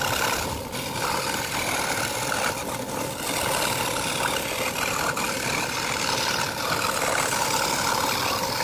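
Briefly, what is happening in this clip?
Scroll saw running, its blade cutting through thin plywood as the workpiece is fed along the pattern line: a steady mechanical hum.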